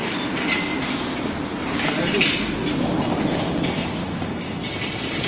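A train rumbling along nearby railway tracks, a steady rumble with irregular wheel clatter.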